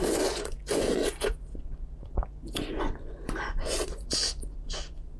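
Close-up mouth sounds of eating a whole large red prawn: biting and sucking at the head and shell, with crunching and wet slurps in several short noisy bursts and a few sharp clicks.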